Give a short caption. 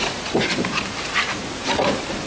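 Pages of a concertina-folded photobook being handled and turned by hand: faint, intermittent paper rustles and light taps, separated by quiet stretches.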